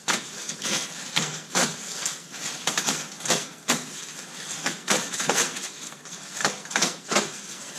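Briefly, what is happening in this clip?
Clear plastic packing film being pulled and torn off a shrink-wrapped kayak: irregular crinkling and crackling throughout.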